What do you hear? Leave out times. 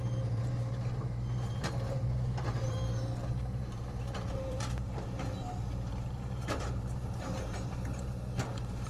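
Heavy equipment's diesel engine running steadily with a low, even drone.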